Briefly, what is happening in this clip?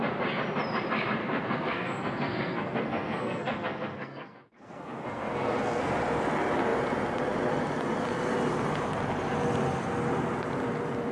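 Steam-hauled train passing.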